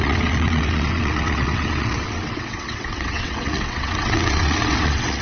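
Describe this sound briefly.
An Ursus C-4011 tractor's two-cylinder diesel engine running hard as the tractor is driven about on snow, its note rising and falling again and again as the throttle is opened and eased.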